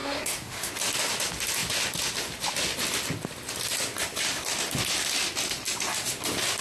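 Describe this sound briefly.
Havanese puppies scuffling at play.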